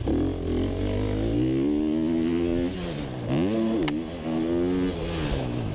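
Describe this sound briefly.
A 125cc two-stroke motocross bike engine being ridden hard, revs repeatedly climbing and dropping as the throttle is opened and shut.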